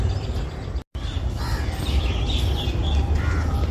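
Birds calling in the open, over a steady low rumble; the sound drops out for an instant a little over half a second in.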